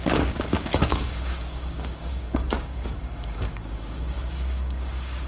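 Handling noise as a pair of suede sneakers is moved about and set on a wooden slatted stand: a cluster of knocks and rustles about half a second in, and another couple of knocks around three seconds, over a steady low hum.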